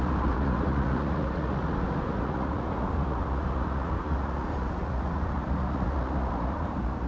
remscheid, kräwinklerbrücke: parkplatz - the city, the country & me: parking
rider on a horse, cars passing by, barking dogs
the city, the country & me: november 10, 2013